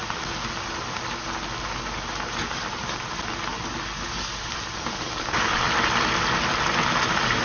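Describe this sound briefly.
Beef sizzling and bubbling in liquid in a nonstick frying pan.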